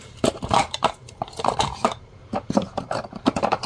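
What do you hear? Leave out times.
Small plastic toy pieces being handled and set into the compartments of a plastic display case: an irregular run of clicks and taps mixed with rustling.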